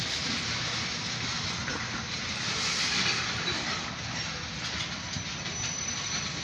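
Covered hopper cars of a long freight train rolling steadily past, a continuous rolling noise of steel wheels on the rails.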